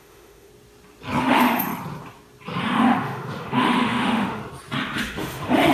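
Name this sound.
dog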